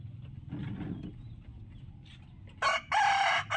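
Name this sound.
rooster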